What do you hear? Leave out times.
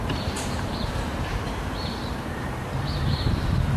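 Railway platform ambience.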